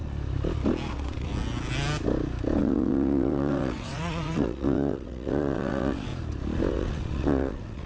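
Dirt bike engine being ridden over a bumpy trail, its pitch rising and falling over and over as the throttle is opened and closed, with some clatter from the bike.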